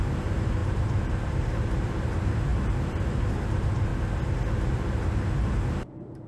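Steady machine noise with a heavy low rumble and a faint steady hum from a fuel-cell powertrain test bench running. It cuts off suddenly about five and a half seconds in, leaving much quieter room noise.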